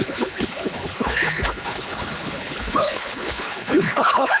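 Onlookers' voices and laughter, with water splashing as a man wades beside a swan.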